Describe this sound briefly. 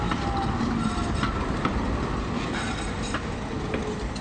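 Trams running on the rails.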